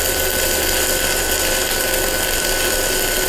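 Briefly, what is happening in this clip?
Stick-welding arc from a NANYA mini inverter welder, burning a 2.5 mm electrode at a little over 160 amps in one continuous bead: a steady sizzling crackle with small pops scattered through it. A steady high tone runs alongside.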